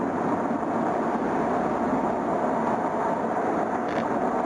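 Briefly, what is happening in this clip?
Steady rushing wind and road noise on a camera mounted on the front of a moving car, with a low rumble that comes and goes.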